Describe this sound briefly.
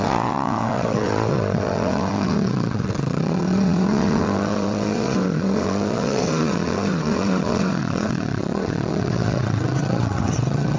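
Dirt bike engine revving hard and dropping back again and again, its pitch rising and falling in repeated surges as it is ridden up a steep dirt climb.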